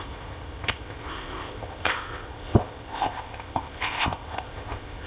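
Cardboard hockey trading cards being flipped through by hand, card by card: irregular soft rustles and clicks as cards slide off the stack, with a dull tap just under three seconds in.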